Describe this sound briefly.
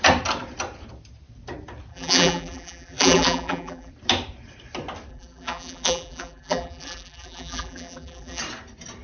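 Headlight mounting ring and its tension spring being worked into a 1977 Chevy Camaro's headlight housing by hand: scraping and rubbing of the parts, with irregular sharp clacks.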